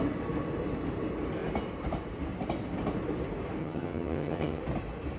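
Coaches of a passenger express train rushing past at speed: a steady, loud rumble of wheels on rails, with wheels clacking over the rail joints now and then.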